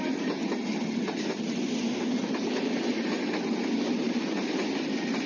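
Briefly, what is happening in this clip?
Broad-gauge LHB passenger coaches rolling past on the rails.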